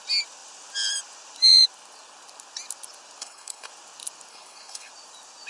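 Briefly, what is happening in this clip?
Small birds giving short, sharp calls at irregular intervals, about thirty in all.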